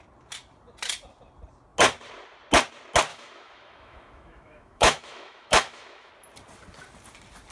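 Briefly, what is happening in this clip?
Glock pistol fired in a USPSA stage run.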